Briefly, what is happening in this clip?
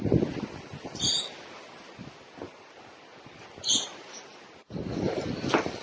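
A few brief, high bird chirps, three in all, over low rustles and bumps of movement.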